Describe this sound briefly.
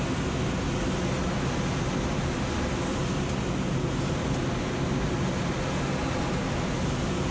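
Steady rush of airflow around a Schweizer SGS 2-32 glider's cockpit in flight, with a low steady hum under it.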